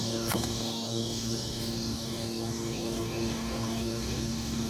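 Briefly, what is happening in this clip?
Insects trilling over a steady low hum.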